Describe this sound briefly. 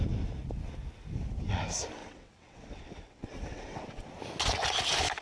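Footsteps crunching through snow on lake ice at a walking pace, with a low rumble under them.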